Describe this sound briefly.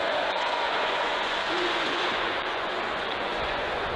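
Ice hockey rink game sound: a steady hiss of skates on the ice, with occasional sharp clicks of sticks and puck, and faint distant shouts.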